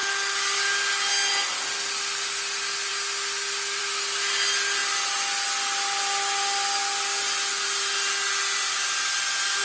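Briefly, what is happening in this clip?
Router spindle on a gantry jig running with a steady high whine while its bit cuts along the edge of a walnut tabletop, with a dense cutting hiss.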